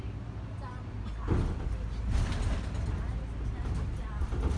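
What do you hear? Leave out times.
Inside a moving bus: a steady engine hum and road noise.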